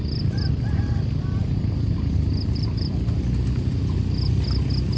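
Outdoor ambience: a steady low rumble with faint, high, short chirps repeating in small groups of two to four, and a few faint short calls in the first second or so.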